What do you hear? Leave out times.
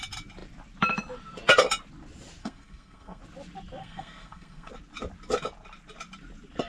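Domestic chickens clucking.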